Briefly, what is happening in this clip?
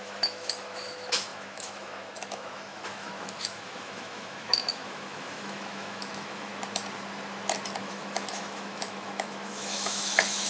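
Small metallic clicks and scrapes of a steel pick working in a Shimano BB-52/51 Hollowtech II bottom bracket cup and its cartridge ball bearing.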